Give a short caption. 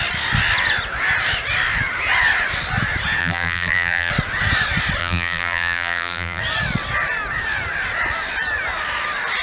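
A dense chorus of many black-headed gulls calling over one another.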